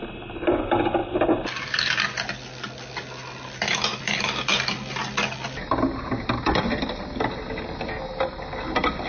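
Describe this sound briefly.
Plastic balls rolling and clattering down a plastic block marble run, through a clear spiral tower and along curved chutes, with irregular clicks and knocks as they drop between pieces. A faint steady hum from the motorized ball elevator runs under parts of it.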